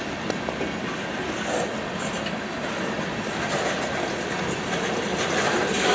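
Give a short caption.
Freight cars rolling past, steel wheels on rail running with a steady clickety-clack.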